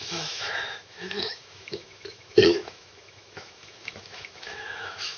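Vinyl air mat being blown up by mouth: breathy puffs and draws at the valve, with soft scattered noises of the vinyl shifting and one sharp thump about two and a half seconds in.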